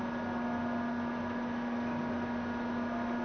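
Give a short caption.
Cincinnati Milacron 220-8 centerless grinder running: a steady machine hum with a strong low tone and a higher whine.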